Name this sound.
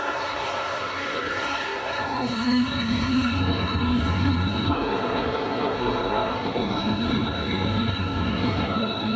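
freight train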